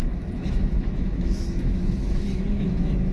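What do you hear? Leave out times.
A car driving along, with a steady low rumble of engine and road noise.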